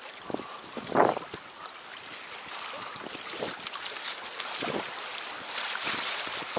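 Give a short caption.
Water lapping against the side of a small boat, with wind on the microphone and a few short knocks or splashes.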